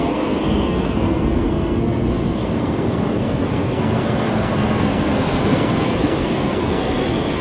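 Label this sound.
wind noise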